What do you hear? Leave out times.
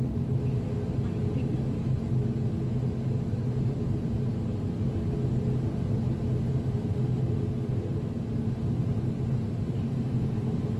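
ATR 72-600's Pratt & Whitney PW127 turboprop engines and propellers running steadily, a loud droning hum with several steady tones, heard from inside the passenger cabin beside the engine. The pitch holds level throughout, with no spool-up for the take-off roll.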